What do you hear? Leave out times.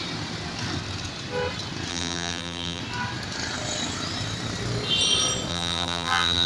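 Mixed city road traffic: a steady rumble of motorbike, auto-rickshaw and car engines.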